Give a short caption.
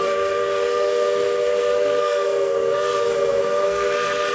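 Steam locomotive's whistle blowing one long, loud blast: a chord of several tones sounding together, held steady with a slight waver.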